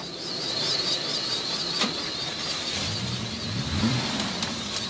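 A car door shuts with a sharp slam, then the car's engine revs up, rising in pitch about three seconds in, as the car moves off.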